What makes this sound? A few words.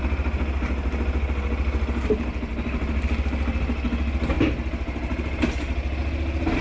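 motorcycle engine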